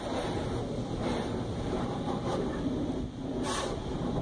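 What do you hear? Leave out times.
Automatic car wash's water jets and soapy spray pelting the car, heard from inside the cabin as a steady rain-like rush.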